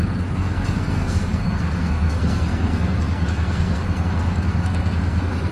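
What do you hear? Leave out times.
EMD GP40-2 diesel-electric locomotive's turbocharged 16-cylinder engine running with a steady low drone as it slowly pulls loaded stone hopper cars.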